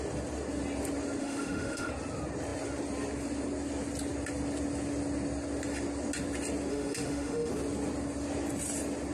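Metal spoon scraping and clinking against a plate of rice, with a few sharp clinks in the second half, the loudest about two-thirds of the way through. A steady low hum runs underneath.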